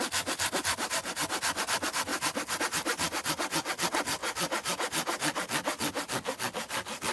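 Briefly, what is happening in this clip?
Hand saw with a wooden handle cutting through a fallen branch in quick, even back-and-forth strokes.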